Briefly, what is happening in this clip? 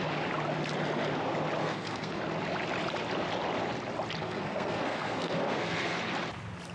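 Kayak paddle strokes splashing and dripping, with water moving along the hull.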